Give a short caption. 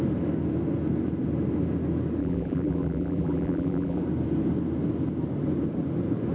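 Steady roar of a jet airliner's engines and airflow heard inside the passenger cabin in cruise-like flight, deep and unchanging.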